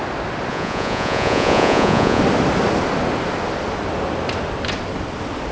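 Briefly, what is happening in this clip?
Ocean surf.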